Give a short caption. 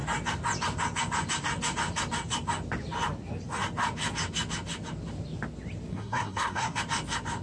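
A valve being hand-lapped into its seat in a Cavalier Z24 2.4 L cylinder head: a suction-cup lapping stick is spun back and forth between the palms, grinding the valve face against the seat with grinding paste.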